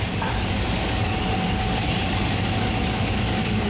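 Steady indoor room tone: a low hum and hiss with no distinct events, and a faint thin steady tone that comes in about half a second in.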